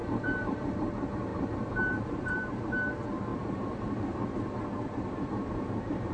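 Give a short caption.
Caterpillar D6 bulldozer working, heard from the cab.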